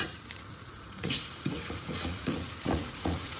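A metal fork clinks and taps against a speckled enamel pan as tomato pieces are pushed around in hot olive oil, over a light sizzle. There is one sharp clink about two-thirds of half a second in, then a run of taps in the second half.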